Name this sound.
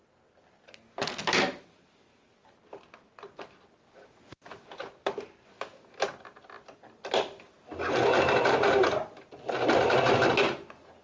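sewing machine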